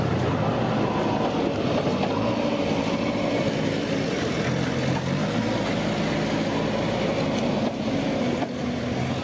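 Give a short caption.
Heavy diesel engine running steadily, as on a backhoe loader or farm tractor.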